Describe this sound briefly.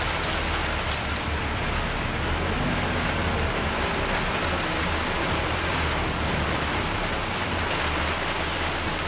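Heavy rain beating on the windows and body of a Scania K230UB city bus, heard from inside the cabin, over the steady low drone of its Scania DC9 diesel engine.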